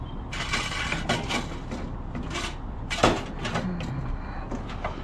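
Metal scrap pieces clanking and rattling as they are handled and set onto a loaded scrap trailer: a run of separate knocks, with a longer rattle about half a second in and the loudest clank about three seconds in.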